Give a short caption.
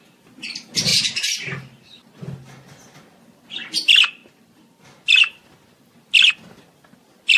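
Budgerigars calling.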